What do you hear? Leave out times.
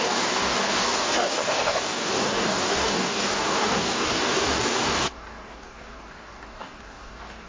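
Pressure washer spraying a water jet into a car's engine bay: a loud, steady hiss of spray with a low hum underneath.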